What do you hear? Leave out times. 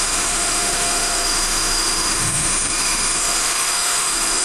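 DeWalt 18V cordless drill boring a 5mm hole into a concrete block wall, its motor running at a steady speed and the bit grinding into the masonry.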